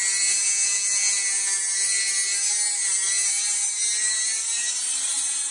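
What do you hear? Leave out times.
Hand-held rotary tool with a small abrasive cut-off disc whining at full speed.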